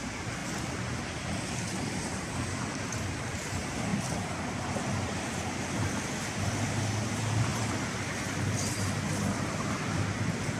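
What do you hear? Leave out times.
Busy city road traffic.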